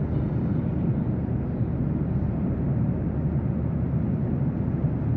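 Steady low rumble of noise inside an airliner cabin, from the engines and the air around and within the plane, heard from a window seat.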